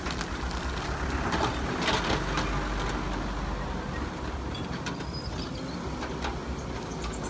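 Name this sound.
diesel engine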